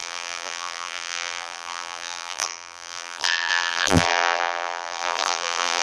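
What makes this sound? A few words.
bang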